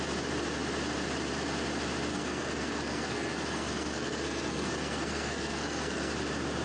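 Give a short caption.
Fire engine's diesel running steadily, a constant unbroken drone with a hiss over it, as the truck's engine does while powering its extended aerial ladder.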